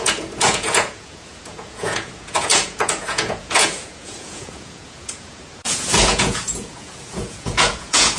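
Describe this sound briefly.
Metal door lever handle being pressed and released, its mortise latch bolt clicking and clacking in the lock.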